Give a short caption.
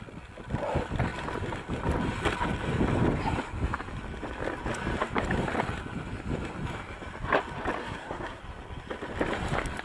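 Ibis Mojo HD3 full-suspension mountain bike riding over dirt and rocky singletrack.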